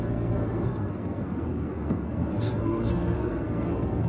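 Car cabin noise while driving: a steady low hum of the engine and tyres on the road.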